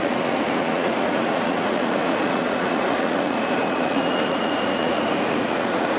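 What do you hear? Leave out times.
R160A subway car running on elevated track, heard from inside the car: a steady, even rumble of wheels and running gear.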